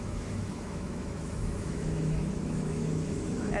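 Low, steady rumbling background noise with a faint hum, under a pause in a narrator's voice; the voice comes back near the end.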